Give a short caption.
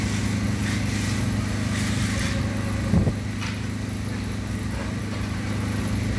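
Screeding machinery running steadily: a screed robot and a power float working a sand-cement screed, giving an even motor hum.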